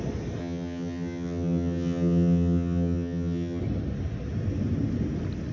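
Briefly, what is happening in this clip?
Foam party foam cannon running, a steady droning hum with people's voices in the background.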